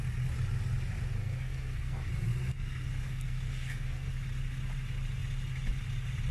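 Off-road 4x4 engine running steadily at low revs, then revved up and back down near the end.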